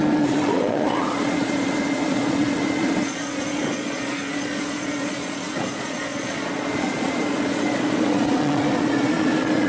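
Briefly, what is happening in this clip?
Automatic plywood DD edge-trimming saw running: a steady motor hum under a loud, even machine and saw noise.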